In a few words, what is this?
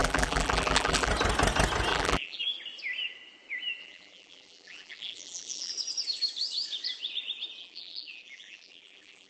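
engine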